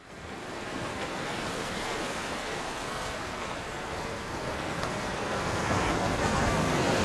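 A steady rushing noise, like surf or static, spread evenly from low to high pitch. It fades in just after the start, swells slightly toward the end and cuts off abruptly.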